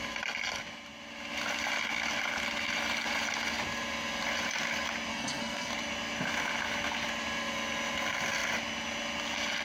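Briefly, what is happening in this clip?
Wrecker tow truck's engine running steadily with a constant hum, under irregular scraping, crunching and cracking as the overturned car is winched over the pavement.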